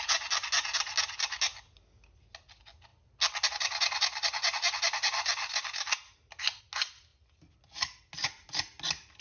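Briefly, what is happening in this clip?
Utility knife blade scraped against the steel of an old knife: a run of short, quick strokes.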